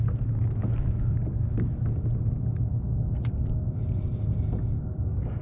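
Open-water ambience from a fishing kayak at sea: a steady low rumble with a few faint clicks and taps.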